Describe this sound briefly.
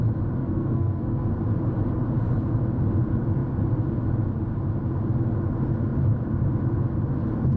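Steady in-cabin drone of a Mercedes-Benz car cruising on a highway: tyre and engine rumble, heaviest in the low end, holding even throughout.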